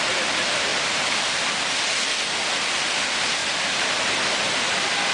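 Rushing whitewater of the Eisbach river's standing surf wave, a steady, loud hiss of churning water.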